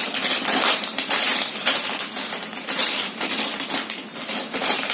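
Small clear plastic bag crinkling and rustling as it is handled, in a run of irregular crackles.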